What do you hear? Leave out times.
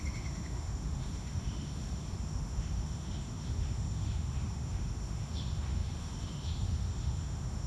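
Steady high-pitched insect trilling, with short faint chirps scattered through and a low rumble underneath.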